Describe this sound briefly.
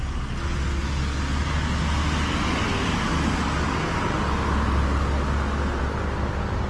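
Car running in city traffic: a steady engine and road rumble.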